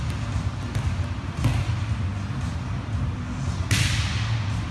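Volleyballs being struck and bouncing on the gym court: a few sharp slaps, one about one and a half seconds in and a louder one near the end, over a steady low hum.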